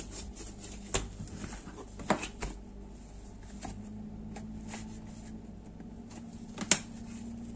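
Soft handling noises of bread dough being divided with a plastic bench scraper on a silicone baking mat, with a few light taps and clicks, the sharpest about a second and a half, two, and six and a half seconds in.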